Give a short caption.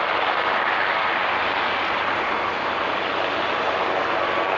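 Airbus A380's four Rolls-Royce Trent 900 turbofan engines running at takeoff thrust as the jet rolls down the runway: a steady, even jet noise.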